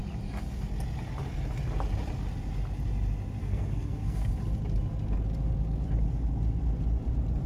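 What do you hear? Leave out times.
Road and engine noise heard inside a moving car.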